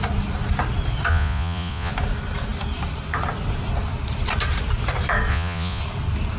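Scattered light clicks and taps of a plastic air-filter housing being handled and pushed into place on a small engine, over a low steady background rumble.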